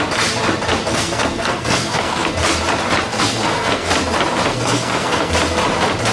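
Bamboo poles of the tinikling dance knocking in a steady rhythm, tapped on the wooden stage floor and clapped together, several sharp clacks a second.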